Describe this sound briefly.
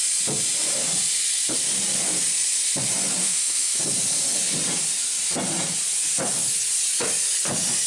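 Spray foam gun hissing steadily as it sprays insulation foam into the wall cavities.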